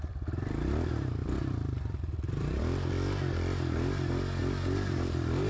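Dirt bike engine running under throttle, its revs rising and falling again and again, with a rushing noise over it. The engine comes in stronger about three seconds in.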